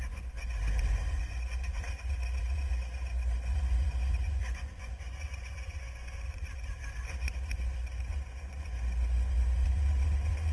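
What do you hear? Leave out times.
Renault engine of a single-seat formula racing car running at speed.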